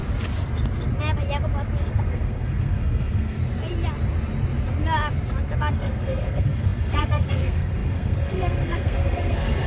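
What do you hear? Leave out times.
Steady low rumble of a car on the move, heard from inside the cabin, with faint voices now and then.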